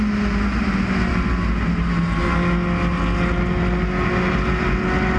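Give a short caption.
Four-cylinder UCAR race car engine at racing speed, heard from inside the car: its pitch climbs slowly along the straights and falls back each time the driver lifts for a turn, several times over.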